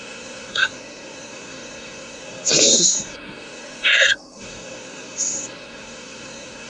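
Four short, faint breathy vocal sounds from a person, the loudest about two and a half seconds in.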